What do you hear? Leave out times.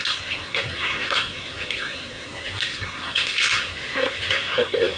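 Close-miked chewing of pizza: faint, irregular wet mouth clicks and squishes.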